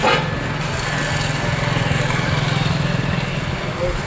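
A small engine running steadily with a low pulsing hum, growing a little louder in the middle, with one sharp knock shortly after the start.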